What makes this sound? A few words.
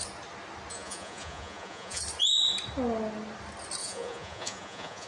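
parakeet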